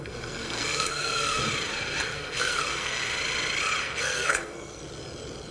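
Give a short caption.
Corded electric drill driving a screw through a steel bracket into a steel frame tube.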